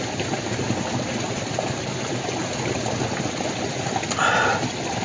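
Steady hiss of rain falling, mixed with the rush of running water from the stream alongside the path. A short rustle about four seconds in.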